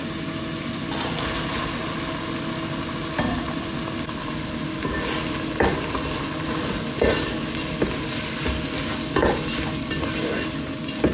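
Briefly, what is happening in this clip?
Tomato paste frying with chopped onion and garlic in oil in a pot.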